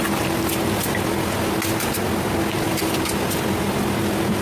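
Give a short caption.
Kitchen knife cutting a green apple into slices over a plate: irregular sharp clicks and crunches over a steady low hum.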